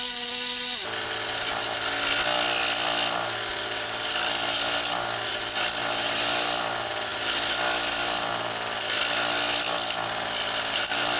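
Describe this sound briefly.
A small bandsaw runs, cutting a teakwood wheel blank round. A sudden change brings in a disc sander's steady motor hum with the rasp of the wheel's edge being sanded against the disc.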